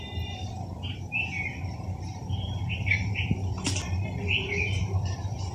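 Small birds chirping in short calls repeated every second or so, over a steady low background noise. About four seconds in there is one brief sharp splash: a grass carp snapping at a banana leaf at the water's surface.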